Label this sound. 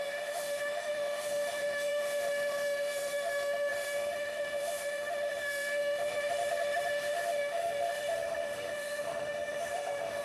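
train whistle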